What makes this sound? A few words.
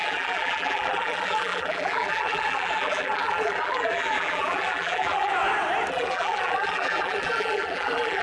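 whistle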